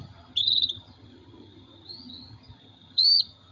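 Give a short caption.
Female canary calling.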